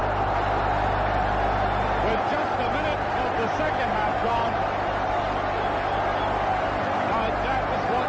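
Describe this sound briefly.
Large football stadium crowd cheering a goal: a steady, continuous din of many voices from the terraces.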